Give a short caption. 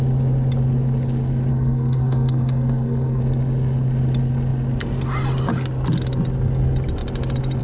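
Steady hum of the kayak's small electric trolling motor, with scattered clicks and knocks from a Shimano Saragosa 8000 spinning reel and rod while a hooked kingfish is being played.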